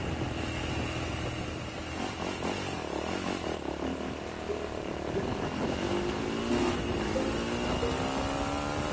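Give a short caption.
Motorcycle engine running while being ridden, its pitch rising and falling with the throttle.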